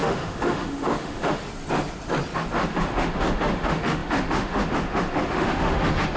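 Steam locomotive pulling a train away, its exhaust chuffs quickening from about two a second to four or five a second over a steady hiss of steam, heard from a carriage behind the engine.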